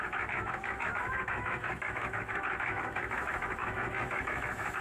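GEPCO mini concrete mixer running with its drum empty, turning with a steady fast rattle of roughly eight to ten clicks a second.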